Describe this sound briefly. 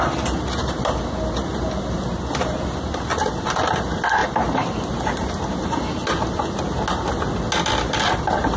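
Scattered light clicks and knocks of hard plastic as the housing of a Lorenzetti Acqua Ultra electric shower is handled and turned over.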